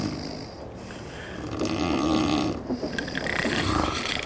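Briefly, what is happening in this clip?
People snoring in their sleep.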